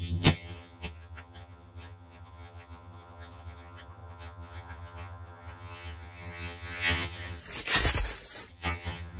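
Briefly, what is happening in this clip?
Footsteps crunching on snow and dry fallen leaves.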